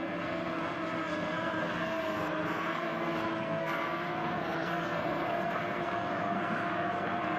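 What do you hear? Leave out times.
Several SST 60 tunnel-hull race boats' two-stroke outboard engines running at racing revs, a steady high whine of several overlapping tones whose pitches waver slightly as the boats run the course.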